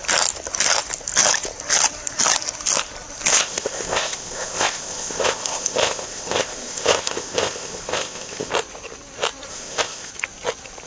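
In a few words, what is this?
chewing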